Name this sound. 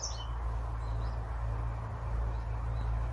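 songbird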